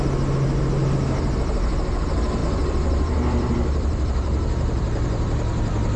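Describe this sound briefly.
Helicopter in flight: a steady drone of the rotor and turbine.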